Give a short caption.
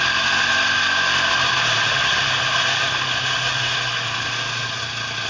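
Quad bike (ATV) engine running faintly under a steady hiss, its pitch shifting a few times as the throttle changes on a rough muddy trail. A few light knocks come through as the quad goes over bumps.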